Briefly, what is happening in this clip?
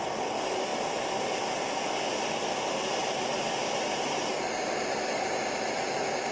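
Handheld gas torch burning with a steady hiss, its tone shifting a few times.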